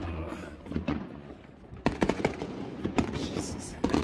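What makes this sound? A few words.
fireworks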